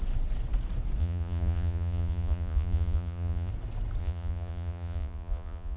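Vehicle rolling slowly along a gravel road: a low rumble with scattered small ticks of gravel under the tyres. The rumble drops off sharply about five seconds in.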